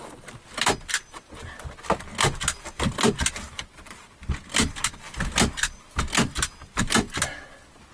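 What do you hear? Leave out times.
Staple gun firing again and again, sharp clacks as staples are driven to fix birch-bark sheets to a ceiling.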